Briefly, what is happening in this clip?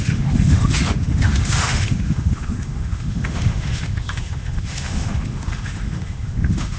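Wind buffeting the phone's microphone in a steady low rumble, with irregular splashes and lapping of sea water around a paddled kayak.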